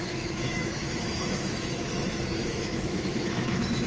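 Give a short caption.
Double-stack container freight train cars rolling steadily past, heard from inside a car, with occasional clicks of the wheels over the rail joints.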